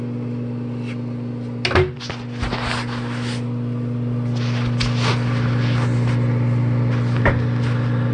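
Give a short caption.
Microwave oven running with a steady low electrical hum.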